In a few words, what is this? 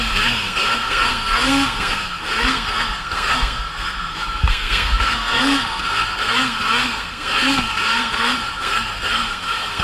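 snowmobile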